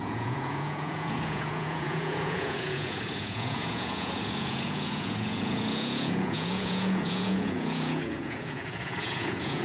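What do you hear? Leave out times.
Several demolition-derby pickup truck engines revving hard, their pitch repeatedly rising and falling, with sharp bangs and crunches of trucks colliding.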